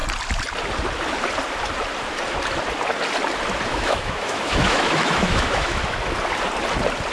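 Steady rush of river water, with wind buffeting the microphone in irregular low rumbles.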